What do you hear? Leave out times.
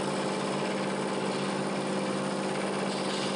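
Vertical milling machine running with an end mill face-milling a metal workpiece: a steady machine hum with several held tones.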